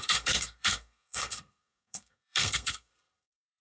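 Computer keyboard keys clicking as a short name is typed: about a dozen quick, irregular keystrokes, with a pause of about a second near the middle.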